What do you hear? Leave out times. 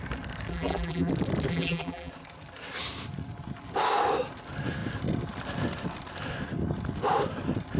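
A bicycle rolling fast over cracked, patched asphalt, with steady tyre and wind noise and a dozen or so sharp, irregular knocks and rattles as it jolts over the cracks.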